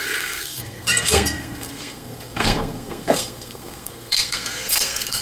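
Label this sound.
groaning and clinking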